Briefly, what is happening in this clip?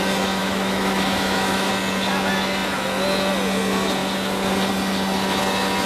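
IIDA moulder running steadily through a production run, a loud even machine noise with a strong steady hum under it.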